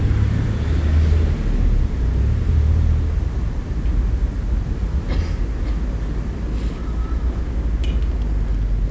Berlin: Vermessungspunkt Friedelstraße / Maybachufer - Klangvermessung Kreuzkölln ::: 02.12.2010 ::: 19:26